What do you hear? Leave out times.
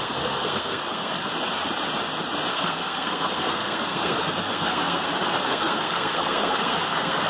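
Tall waterfall.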